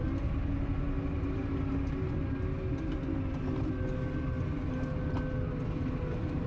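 Case IH tractor engine running steadily at about 1200 rpm, heard from inside the cab as a constant drone, with scattered light clicks and rattles as the tractor rolls over rough, rutted ground.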